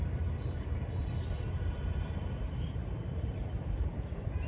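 Steady low outdoor rumble with a few faint, short high chirps.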